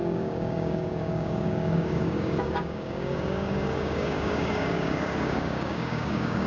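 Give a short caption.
Truck engine revving under load.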